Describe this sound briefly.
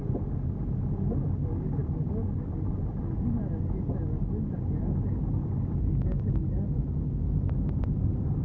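Steady low rumble of a car's engine and tyres heard from inside the cabin while driving.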